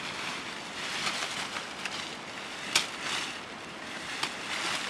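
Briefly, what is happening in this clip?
Leafy cut tree branches rustling and swishing as they are handled and pulled together into a pile. A few sharp cracks stand out.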